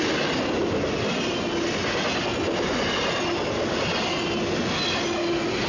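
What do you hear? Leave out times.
Double-stack intermodal container cars rolling past at steady speed: steel wheels running on the rails in a dense, even rumble.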